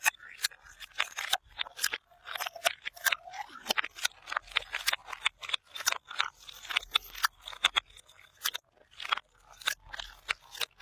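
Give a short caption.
Glass bottles and jars tumbling down concrete steps with metal-edged treads: a long, irregular run of sharp clinks and knocks, with glass breaking and crunching.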